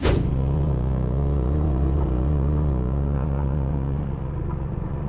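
Motorcycle engine running at a steady speed as the bike is ridden, heard from on the bike. It cuts in abruptly a moment in and eases off slightly about four seconds in.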